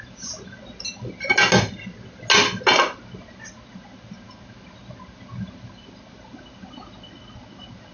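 A quick run of short clatters of kitchenware, metal or glass knocking together, between about one and a half and three seconds in. A faint low hum sits under them.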